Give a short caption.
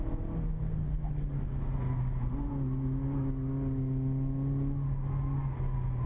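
Peugeot 106 Rallye's four-cylinder petrol engine under load, heard inside the cabin while lapping a circuit.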